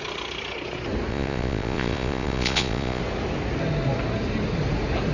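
A second of street traffic, then a bus engine running steadily as passengers board, with one sharp click a little under three seconds in.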